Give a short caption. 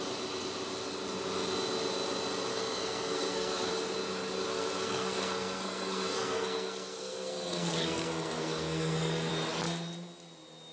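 Hoover WindTunnel 12-amp upright vacuum running steadily with its brushroll on shag carpet, sucking up clumps of fluff.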